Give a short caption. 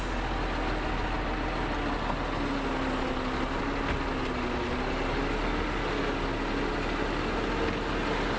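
Komatsu crawler bulldozer working, its diesel engine running under load as it pushes dirt, the engine note wavering up and down.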